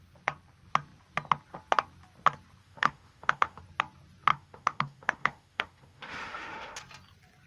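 Silicone pop-it fidget toy bubbles pressed in one by one with the fingertips: a quick, irregular run of small sharp pops, two to four a second. A short stretch of rustling noise a little after five and a half seconds in.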